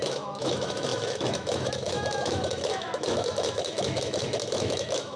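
Many Gomeran tambores, traditional wooden drums, beaten together in a fast, even processional rhythm, with the sharp clicking of chácaras, large Canarian castanets, over the drumming.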